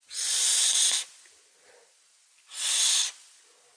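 A draw on an e-cigarette's rebuildable dripping atomizer fitted with dual Clapton coils. It gives about a second of hissing airflow with two faint clicks. About two and a half seconds in comes a shorter breathy hiss as the vapour is exhaled.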